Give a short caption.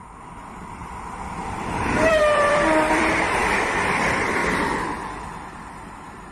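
An electric multiple unit passing at speed.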